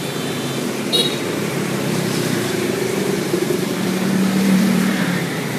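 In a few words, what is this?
traffic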